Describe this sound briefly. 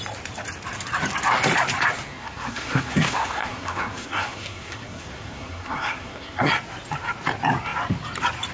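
Dogs playing together: scattered short dog noises and scuffling.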